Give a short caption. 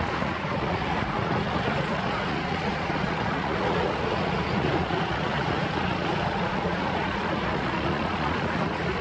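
Go-kart engine running steadily under throttle, heard from onboard the kart, a continuous drone with no pauses.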